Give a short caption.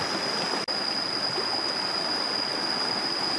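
A shallow rocky stream runs over stones with a steady rush of water. A constant high-pitched whine sits above it.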